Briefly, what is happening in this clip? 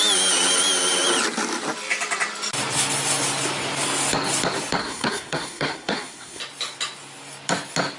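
A wooden mallet strikes a steel chisel driven into a hardwood beam, chopping out a mortise between drilled holes.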